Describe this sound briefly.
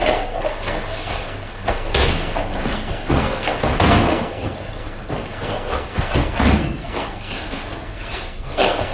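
Kickboxing sparring.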